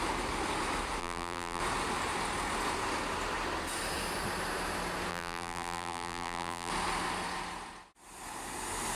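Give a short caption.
Class 165 diesel multiple unit running steadily at the station platform.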